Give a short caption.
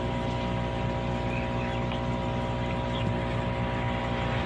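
Aquarium pump motor running with a steady electric hum and a faint hiss above it.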